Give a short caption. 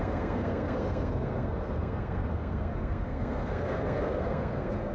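City street ambience: steady road traffic going by.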